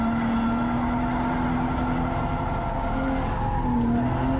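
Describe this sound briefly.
BMW E36 328is's M52 inline-six revving hard while drifting, its pitch rising and falling repeatedly with the throttle, with tyre squeal. For the first part it is heard from inside the cabin, with a deep rumble.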